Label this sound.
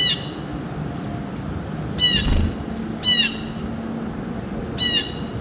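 chickadee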